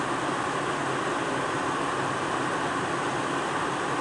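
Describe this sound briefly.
Steady hum inside a car cabin stopped in traffic, the engine idling and the climate fan blowing.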